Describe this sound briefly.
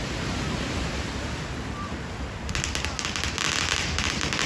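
Fireworks going off at ground level.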